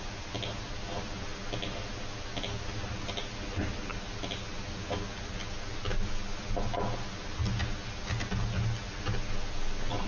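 Irregular, separate clicks of a computer keyboard and mouse as terminal commands are typed and menus are clicked.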